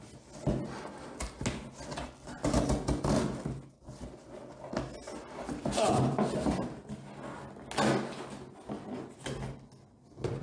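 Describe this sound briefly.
Large cardboard shipping box being torn open by hand: the tape and cardboard flaps rip and scrape in irregular bursts, with a few knocks against the box.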